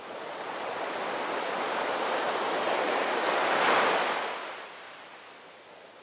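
An ocean wave washing in: a surging hiss that swells to a peak about three and a half seconds in, then ebbs to a soft wash.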